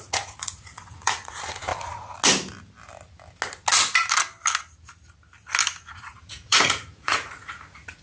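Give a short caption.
Hard plastic toy egg capsule and small plastic packets being handled and opened: irregular sharp clicks, snaps and crinkles, with a few louder snaps scattered through.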